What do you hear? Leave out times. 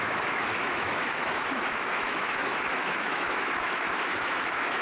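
Audience applauding, many people clapping steadily and without a break.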